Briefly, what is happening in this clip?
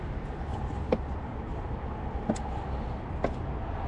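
A few faint, short clicks and taps of hands fitting a wire-piercing test probe onto a wiring-harness wire, over a steady low background hum.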